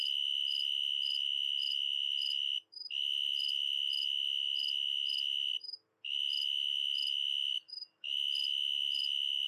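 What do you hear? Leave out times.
Snowy tree cricket singing.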